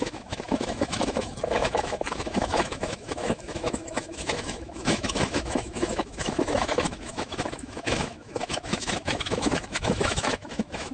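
Clear plastic bags rustling and crinkling while costume jewellery (necklaces, bangles and bracelets) is handled and dropped in, giving irregular small clinks and clatters throughout.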